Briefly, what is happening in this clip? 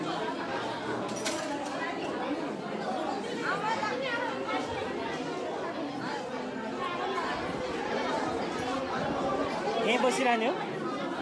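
Many people talking at once in a large room.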